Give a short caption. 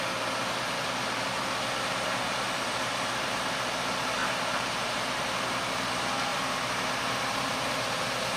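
Diesel engines of a tracked excavator and a farm tractor running steadily while the excavator loads a slurry spreader, with three brief knocks.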